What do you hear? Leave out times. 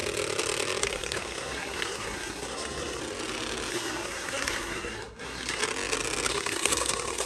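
Chevrolet Silverado pickup's engine held at high revs while it spins doughnuts, the rear tyres spinning and smoking on the pavement.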